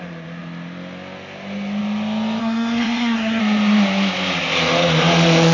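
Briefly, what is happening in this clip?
Rally hatchback's engine at full effort on a twisty stage: the revs rise and fall again and again through the bends.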